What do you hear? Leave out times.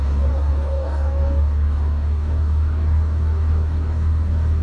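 A Cessna's single piston engine and propeller run steadily at taxiing power, heard from inside the cabin as a constant low drone.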